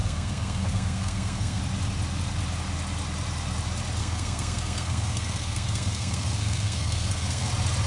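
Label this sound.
truck engine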